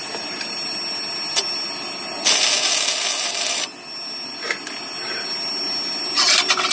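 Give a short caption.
Welding on a steel headlight bar in short runs.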